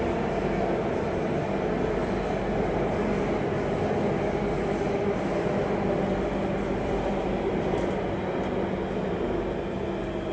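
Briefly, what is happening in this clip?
Singapore MRT Circle Line train heard from inside the carriage while running through a tunnel.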